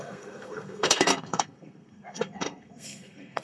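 A metal lid clattering onto a metal cooking pot: a burst of rattling clinks about half a second in, then a few lighter clicks as it settles.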